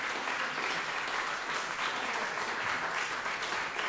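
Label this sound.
audience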